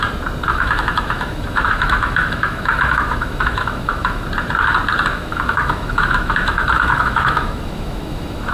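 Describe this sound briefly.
Typing on a computer keyboard.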